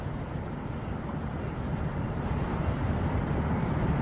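Wind buffeting the microphone, a steady deep rumble that grows slowly louder.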